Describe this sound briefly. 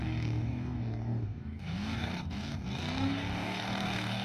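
Lifted OBS Chevy pickup's engine running at high revs under load as the truck churns through deep mud, held mostly steady.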